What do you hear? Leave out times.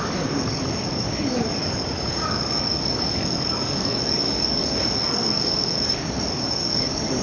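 Insects singing in a steady, unbroken high-pitched tone, with faint distant human voices now and then.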